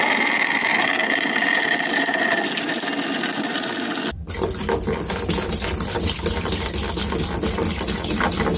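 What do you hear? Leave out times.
Liquid stone sealer poured in a steady stream from a one-gallon plastic jug into an empty plastic storage tote, splashing as it fills the bottom.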